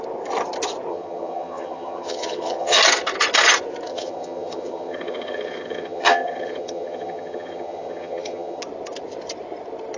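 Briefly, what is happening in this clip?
Metal knocks and clinks from parts being handled during the teardown of an air-cooled VW engine.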